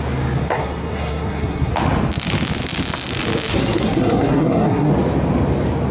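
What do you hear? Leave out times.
Fireworks going off.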